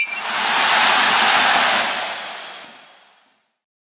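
Stadium crowd noise, an even hiss of cheering and applause with no voices standing out, fading out to nothing by about three and a half seconds in.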